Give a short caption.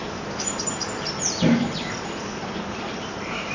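Pond-side ambience: a steady high insect drone.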